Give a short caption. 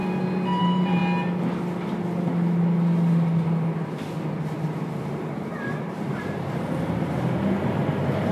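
Scania K230UB bus heard from inside the passenger cabin while under way: a steady low drone from the engine and drivetrain.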